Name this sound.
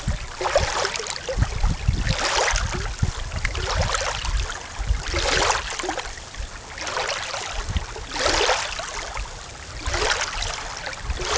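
water lapping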